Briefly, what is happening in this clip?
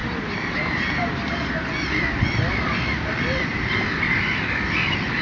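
A dense chorus of many wild birds calling and chattering at once.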